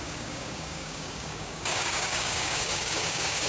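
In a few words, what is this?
ambient noise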